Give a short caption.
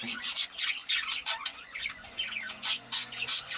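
Budgerigars chattering and squawking without pause, many short high calls overlapping.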